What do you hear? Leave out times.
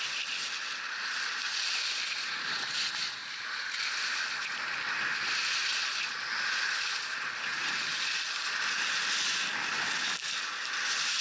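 Steady rushing noise of skiing fast down a groomed slope: skis hissing and scraping over packed snow, with wind rushing past the camera. It swells and eases a little with each turn.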